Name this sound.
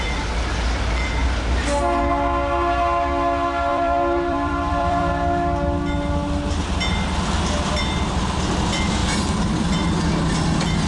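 diesel locomotive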